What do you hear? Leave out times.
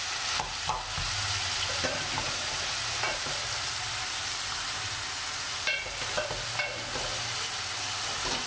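Boiled black chickpeas sizzling in a tomato-onion masala in a nonstick frying pan, with a steady frying hiss. A steel spoon scrapes and clicks against the pan as they are stirred now and then.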